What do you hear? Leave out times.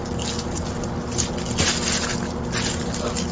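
A knife blade slicing through a thin sheet of sweet-potato dough and scraping over the plastic film and board beneath, in a few faint strokes over a low steady hum.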